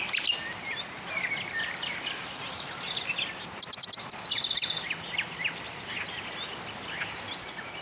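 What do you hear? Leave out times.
Birds chirping and singing.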